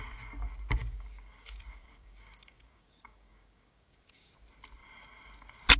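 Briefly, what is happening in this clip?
Mountain bike riding downhill, heard through a handlebar-mounted action camera: a loud rumble of wind on the microphone with tyre and frame rattle.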